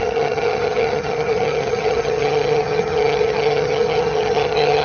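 Drill spindle running as a twist drill bores into a crankshaft counterweight, cutting metal to remove weight and correct an imbalance found on the balancing machine. A steady tone with a constant hiss of cutting, a little louder in the middle.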